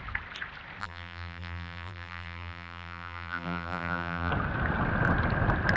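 Rain falling on a pond, with single drops plinking on the water surface. About three and a half seconds in, a low rumble builds and grows louder, with a faint rising tone over it.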